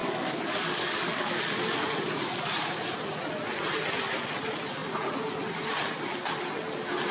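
Plastic bag and dry leaves rustling and crinkling as macaques rummage in the bag, with a few sharper crackles. A faint steady hum sits underneath.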